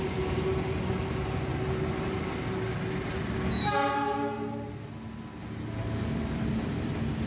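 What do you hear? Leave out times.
A diesel-electric locomotive hauling passenger coaches passes through the station, its engine running steadily.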